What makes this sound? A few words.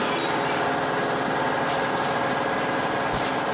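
machinery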